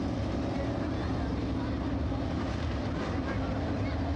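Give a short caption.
Dirt late model race cars with Chevrolet 602 crate V8 engines running laps on a dirt oval, their engines a steady loud drone.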